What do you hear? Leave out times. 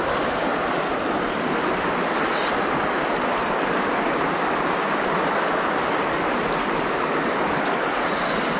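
Steady rush of a shallow, riffled river flowing, with a few faint brief ticks above it.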